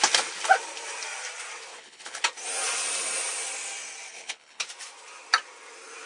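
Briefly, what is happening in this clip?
Bare feet squelching and slapping through wet mud.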